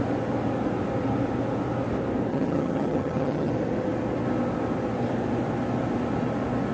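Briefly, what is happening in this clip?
Loud, steady drone of running machinery.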